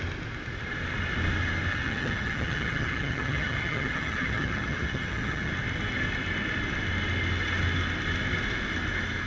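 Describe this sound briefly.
Steady underwater hiss with a faint low hum, as picked up by a submerged camera.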